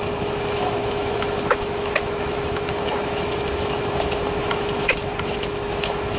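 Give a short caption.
A steady mechanical hum on one even tone.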